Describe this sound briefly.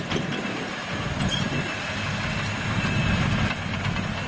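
Caterpillar 963C tracked loader's diesel engine running steadily as the machine travels and pushes dirt with its bucket, with scattered metallic clanks and knocks from the crawler tracks and bucket.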